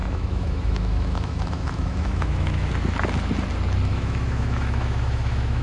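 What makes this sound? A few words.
car tyres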